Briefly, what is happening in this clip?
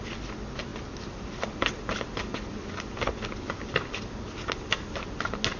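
A deck of tarot cards being shuffled by hand: a run of irregular soft clicks and ticks as the cards slide and tap against each other.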